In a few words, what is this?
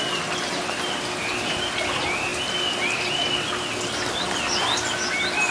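animal calls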